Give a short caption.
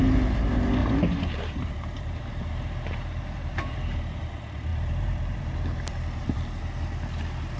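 Range Rover Sport engine idling steadily.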